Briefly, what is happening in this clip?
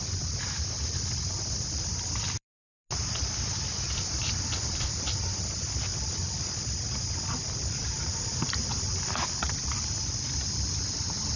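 Steady high-pitched insect chorus, an unbroken buzz, with a few short clicks and rustles on top.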